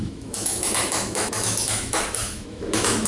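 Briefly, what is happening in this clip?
Small magnet balls clicking and snapping together in quick clusters of sharp ticks as rows of them are pushed into one another to form a flat sheet.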